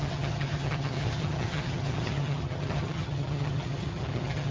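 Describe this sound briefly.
Inside a moving vehicle: steady engine and road rumble, with scattered light taps of raindrops on the windshield.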